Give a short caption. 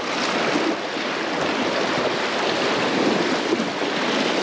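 Shallow, fast creek water rushing and splashing around a wading person's legs and an inflatable boat being dragged upstream, with wind buffeting the microphone.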